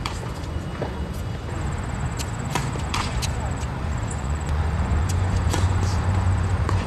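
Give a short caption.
Tennis ball being hit and bounced on a hard court: a few sharp knocks.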